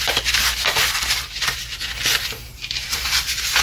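Paper banknotes rustling and flicking as a stack of notes is handled in and out of a paper envelope: a quick, irregular run of crisp paper rustles, thinning out around the middle.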